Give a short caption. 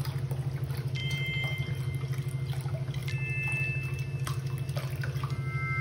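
Chicken broth pouring from a carton's spout into a plastic measuring cup, a thin stream of liquid running into the filling cup, over a steady low hum.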